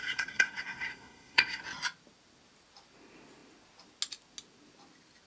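Knife and fork clinking and scraping on a plate in quick strokes for about two and a half seconds, with one sharper strike near the end of that run, then a few light clicks a couple of seconds later.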